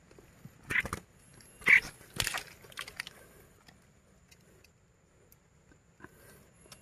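A small songbird caught on a bird-lime stick in shallow water, flapping and splashing with a couple of short harsh squawks, the loudest about two seconds in.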